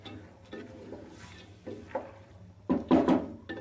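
Wooden spoon stirring and scraping chana dal around an aluminium pressure-cooker pot as the dal fries in masala. The strokes come at uneven intervals, the loudest cluster about three seconds in.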